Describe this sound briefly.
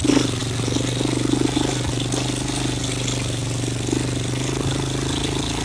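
ATV engine running steadily as the quad is ridden off along a muddy dirt trail.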